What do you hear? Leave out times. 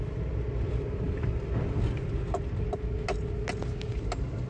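A car driving, heard from inside the cabin: a steady low rumble of engine and road.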